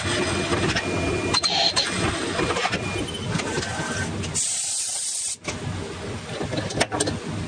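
HAAS VF1 CNC vertical mill drilling stud holes in a cast-iron R33 brake rotor: the spindle and cut run steadily, with sharp cutting pulses about every two seconds. A short burst of loud hiss about four seconds in cuts off suddenly, and a sharp click follows a couple of seconds later.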